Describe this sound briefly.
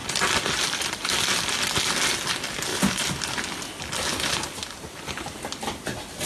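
A plastic bag crinkling and rustling as it is handled.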